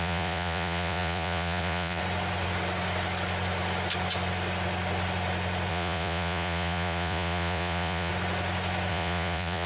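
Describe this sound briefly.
Sailboat's inboard engine running steadily under power.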